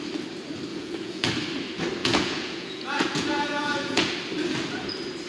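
A basketball bounced on a hardwood court by a player at the free-throw line, three sharp thuds spread over a few seconds, echoing in a large hall, with voices murmuring in the background.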